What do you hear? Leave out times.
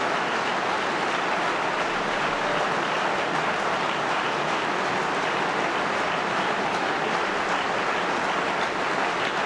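Large hall audience applauding steadily and at length, a sustained ovation welcoming a guest speaker.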